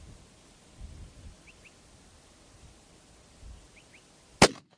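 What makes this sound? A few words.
rifle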